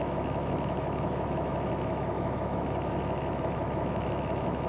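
Semi truck's diesel engine running steadily, heard from inside the cab as an even rumble.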